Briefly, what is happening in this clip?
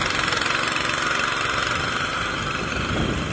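Engine of a 7 hp power weeder running steadily as it tills a flooded paddy field.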